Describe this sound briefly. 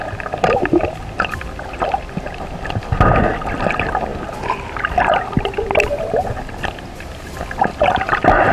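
Water heard underwater: gurgling and bubbling in irregular surges, with scattered sharp clicks and knocks as the speared fish is handled.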